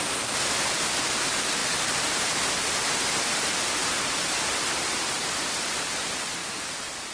waterfall Skalce, Pohorje - from below
Pohorje, Slovenia, 21 December